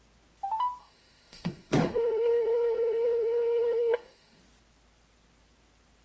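A smartphone on speakerphone placing an outgoing call. A short rising beep comes about a second in, then a sharp knock as the phone is set down on the table, then one two-second ring of the ringback tone: a steady, slightly buzzy tone heard through the phone's speaker.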